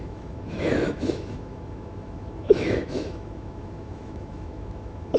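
A young man crying: three sniffling, sobbing breaths about two seconds apart.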